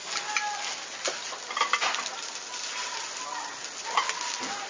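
Mackerel fillets sizzling on a wire grill over a coal-briquette fire, a steady crackling hiss with a few sharp clicks and knocks.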